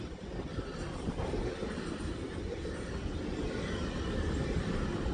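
Double-stack intermodal freight train passing close by: a steady rumble of wheels and container cars rolling over the rails.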